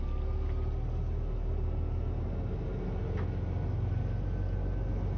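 Engines of a large fishing head boat running steadily, a low rumble with a faint steady whine above it.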